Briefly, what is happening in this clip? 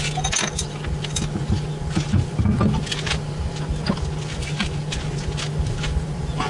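Benchtop milling machine running while it drills through a steel plate, a steady motor hum with a layered tone.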